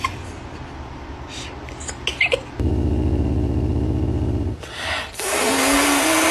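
Caracal giving a low rumble for about two seconds, then hissing with its mouth open, a hiss with a low growl running through it, which cuts off near the end.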